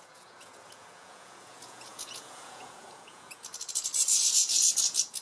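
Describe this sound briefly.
A flock of European goldfinches at a seed feeder: several separate bursts of high twittering and wing fluttering, with quieter stretches between them.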